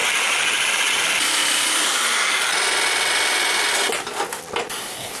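Handheld electric sheet-metal cutter buzzing steadily as it cuts through thin sheet steel for about four seconds, then stopping. A few short clicks and knocks of the steel sheet being handled follow near the end.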